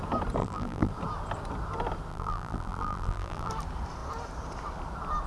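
Geese honking, many short calls repeating and overlapping, with a low rumble underneath.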